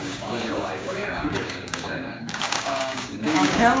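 Indistinct talking in a small room, with a few brief rustling or handling noises in the middle.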